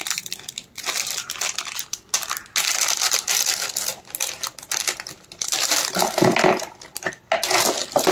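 Clear plastic bag crinkling in bursts as it is handled and opened to take out plastic dotting tools.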